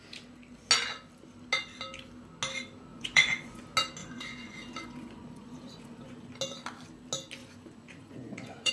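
Spoon and fork clinking and scraping against a ceramic bowl while eating, in irregular sharp clinks every second or so, over a faint steady hum.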